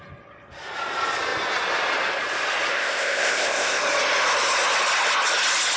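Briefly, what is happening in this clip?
Small gas-turbine engine of a large radio-controlled jet, whining at low power.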